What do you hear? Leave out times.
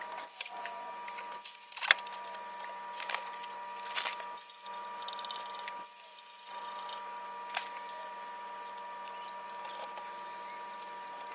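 Scattered small clicks, taps and scrapes of hand tools working on exhaust bolts and hardware under a car, irregular rather than rhythmic.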